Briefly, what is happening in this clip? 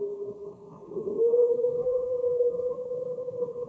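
Playback of a night field recording of a long, siren-like howl.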